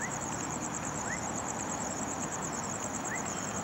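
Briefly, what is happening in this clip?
Night insects chirring steadily in a high, fast-pulsing tone over a low background hum.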